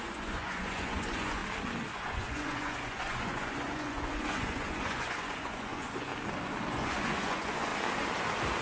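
Steady rain falling, a dense even hiss that grows a little louder about six and a half seconds in.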